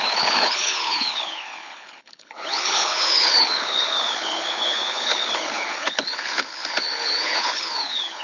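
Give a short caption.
PowerNow 40-volt lithium-ion cordless electric chainsaw cutting branches over and over: a high motor whine that sags in pitch as the chain bites into the wood and glides down each time the trigger is let go.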